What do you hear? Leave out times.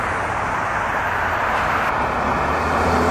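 Urban road traffic noise that slowly grows louder as a vehicle draws near.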